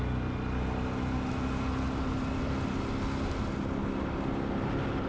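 A boat motor running steadily under way: an even drone with a steady rushing hiss over it.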